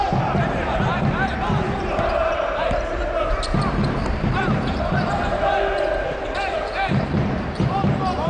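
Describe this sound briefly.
Basketball dribbled on a hardwood court, with short sneaker squeaks from players cutting on the floor, over arena crowd noise and voices.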